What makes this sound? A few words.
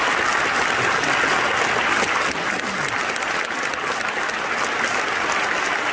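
applause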